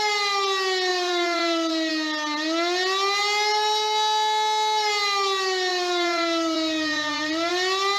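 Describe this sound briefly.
Rooftop civil-defence siren sounding the German public-warning signal, a tone that swells up and down.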